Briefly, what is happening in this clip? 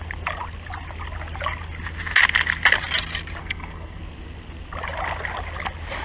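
Hooked wels catfish thrashing at the water's surface.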